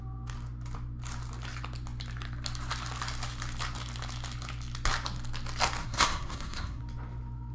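A trading card pack wrapper being torn open and crinkled by hand, with a few sharp clicks a little past halfway.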